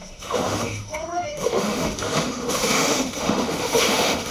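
Milk squirting in spurts from a cow's teats into a foamy, part-filled aluminium bucket during hand-milking: an uneven frothy hissing. A voice speaks briefly about a second in.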